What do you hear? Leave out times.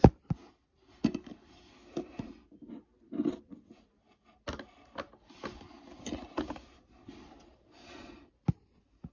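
Glass nail polish bottles and other small items clinking, tapping and rattling irregularly as they are handled and set into plastic bins in a drawer.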